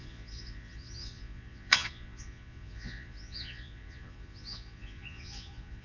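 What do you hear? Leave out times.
Small birds chirping on and off throughout, faint.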